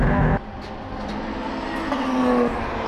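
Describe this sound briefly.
Toyota Starlet KP61 race car's engine revving hard on the circuit, its pitch rising and falling with throttle and gear changes.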